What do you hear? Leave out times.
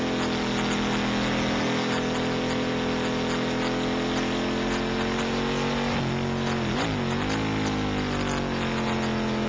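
Racing motorcycle engine heard onboard at race pace, its pitch climbing under acceleration and sagging into corners, with three brief sharp dips in pitch. Steady wind rush over the microphone runs underneath.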